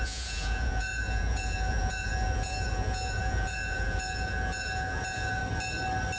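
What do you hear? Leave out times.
EMD GP30 diesel locomotive rolling slowly in with its passenger train.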